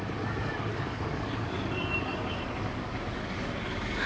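Steady low rumble of city traffic.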